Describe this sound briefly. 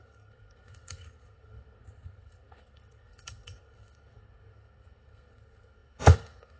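Deba knife cutting through the last flesh joining a black sea bream's head to its body on a wooden cutting board: faint scattered clicks and crackles of blade and fish handling.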